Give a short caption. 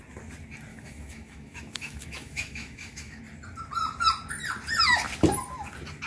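Cockapoo puppies whining and yipping in play.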